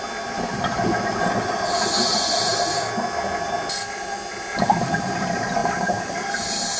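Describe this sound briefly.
A scuba diver breathing through a regulator, heard underwater.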